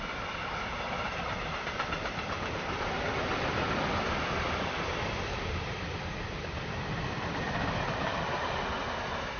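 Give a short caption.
Freight train wagons (tank wagons, sliding-wall and tarpaulin wagons) rolling past, wheels running on the rails in a steady loud rumble.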